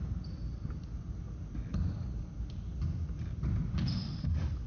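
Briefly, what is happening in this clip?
A baseball pitch in an indoor pitching tunnel: a heavy thump as the pitcher's stride foot plants on the turf.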